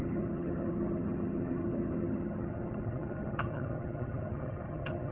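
Steady hum of a window air conditioner, with a two-note drone in it that fades out about halfway through. A spoon clinks lightly twice in the second half.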